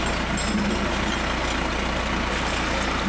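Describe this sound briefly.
Tractor engine running steadily, driving a PTO skidding winch that reels a log in on its cable. Later a two-stroke chainsaw runs at high revs, its pitch rising and falling with the throttle, with a few abrupt changes in the sound.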